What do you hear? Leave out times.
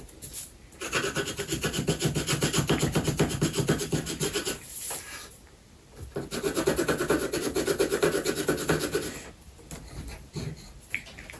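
A yellow coloured pencil shading back and forth on paper in fast, dense strokes, colouring in a drawing.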